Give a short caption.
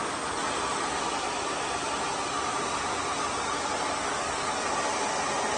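Hand-held blow dryer running steadily on its warm setting, blowing air into a leg of old leggings that serves as the hood of a DIY hooded dryer; a constant even whoosh of air.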